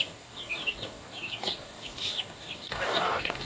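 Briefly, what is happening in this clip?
Chickens: a constant fast, high peeping of chicks.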